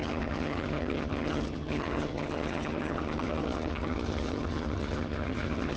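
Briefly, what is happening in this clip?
Pivot Trail 429 mountain bike descending a fast, rocky trail: a continuous rush of tyres over dirt and rock with air noise, broken by many sharp clacks and knocks from the bike over the rough ground, and a steady low buzz underneath.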